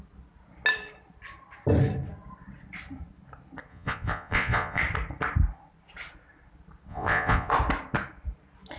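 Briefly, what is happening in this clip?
Metal spoon scooping mashed-potato filling from a bowl and spreading it onto rolled dough, with scattered clinks and taps in small clusters.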